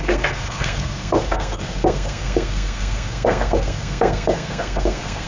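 Marker pen squeaking and rubbing on a whiteboard as words are written, in short irregular strokes.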